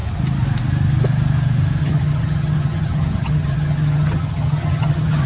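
Steady low rumble with a few faint ticks over it.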